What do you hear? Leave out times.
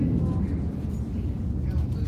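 Hydraulic pump and ram working to bend a big rig's I-beam axle.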